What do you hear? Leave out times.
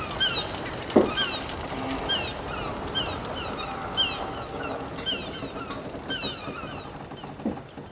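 Birds calling: many short, high, falling chirps in quick runs.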